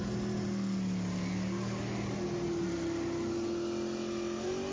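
V8 engine of an LSX-badged Chevrolet Malibu drag car revved and held at a steady high rpm, then brought up to a higher held rpm about three seconds in.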